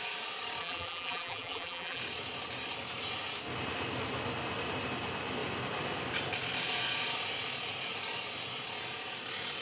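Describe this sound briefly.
Electric scroll-bending machine running, its rotating die curling a square steel bar into a scroll.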